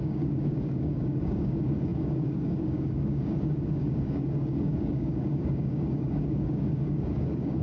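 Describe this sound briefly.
Steady in-flight cabin noise of a Boeing 737-700 heard from a window seat beside the wing: the CFM56-7B turbofan engine and rushing airflow as a loud, unchanging low drone.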